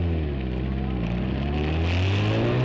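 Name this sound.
motorcycle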